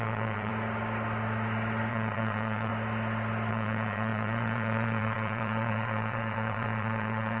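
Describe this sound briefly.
A steady low hum with an even hiss over it, unchanging throughout.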